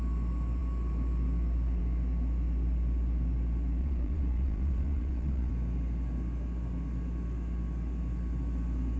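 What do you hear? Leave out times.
Steady low rumble of a passenger train running, heard from inside the carriage.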